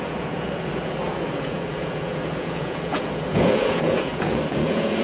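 Classic V12 sports car engine idling steadily, revved once in a short blip a little under three and a half seconds in before dropping back to idle.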